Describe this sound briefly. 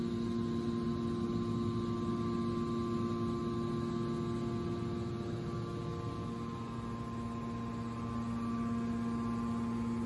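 Hydraulic metal scrap baler running.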